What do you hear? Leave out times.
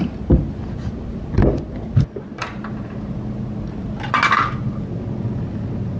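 Kitchen clatter: a plastic scoop knocking in a shaker cup, with a series of separate clicks and taps.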